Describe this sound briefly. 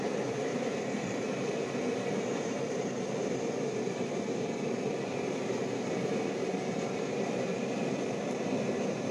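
Propane forge burner running with a steady roar of gas flame, its propane tank running low.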